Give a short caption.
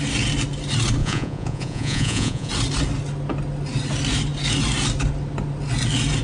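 Sharp chef's knife shaving thin slices off a semi-frozen wild pork leg.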